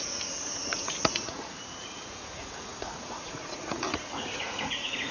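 Steady high-pitched drone of insects, with a sharp click about a second in.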